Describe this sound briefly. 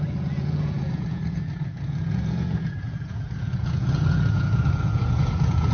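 Drag-racing cars' engines: one accelerates hard, its note climbing and stepping down through several gear changes.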